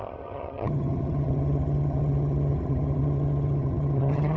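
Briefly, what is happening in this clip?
Ford Mustangs launching from a standing start in a street drag race. The engines run up hard through the gears, their pitch climbing and dropping back at each of several upshifts. After a sudden cut, the cars are heard again accelerating through the gears.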